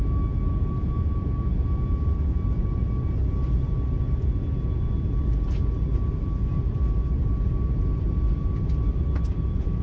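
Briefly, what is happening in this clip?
Steady cabin noise of a Boeing 737 MAX 9 on the ground with its CFM LEAP-1B engines at idle: a deep, even rumble with a steady high whine over it, and a couple of faint clicks.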